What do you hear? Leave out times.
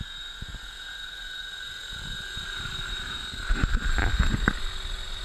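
Radio-controlled scale Bell 47 model helicopter hovering: a steady high-pitched motor and rotor whine, with low gusts of rotor wash buffeting the microphone.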